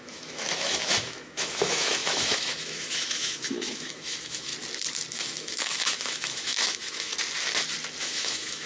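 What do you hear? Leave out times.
Plastic bubble wrap crinkling and rustling in the hands as it is unwrapped from a small bottle.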